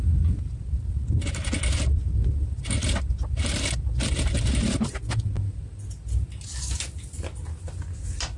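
Clear plastic sheet crinkling and rustling as it is handled and slid across a table, in several bursts between about one and a half and five seconds in, over a low steady hum.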